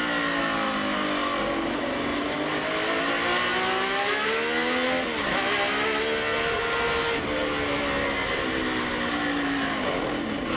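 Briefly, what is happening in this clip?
The 1972 Tecno PA 123/3 Formula One car's 3-litre naturally aspirated 180-degree V12 engine, heard on board at full volume. Its pitch climbs and drops again and again as the car accelerates and lifts off between corners.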